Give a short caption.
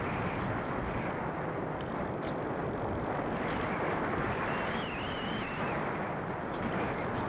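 Steady rushing airflow over the microphone of an action camera riding on a Parkzone Radian RC glider in flight. A faint wavering high whine comes and goes a few times.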